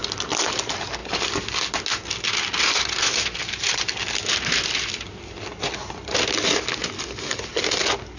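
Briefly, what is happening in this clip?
Clear plastic sheets crinkling and rustling in irregular bursts as they are pulled out from between the pages and off the covers of a freshly glued hardcover book, with the book's pages and covers being handled.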